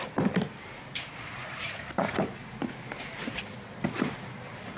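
Books being handled on a wooden table, shifted aside one after another: a few soft knocks and rustles in pairs.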